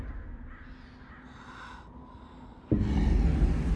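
Crows cawing over a quiet stretch of a film soundtrack, then a sudden loud, deep hit about three seconds in.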